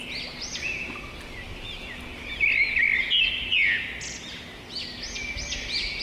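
Several birds chirping in short, rapid arched notes that rise and fall, often overlapping, with a brief lull just after the middle.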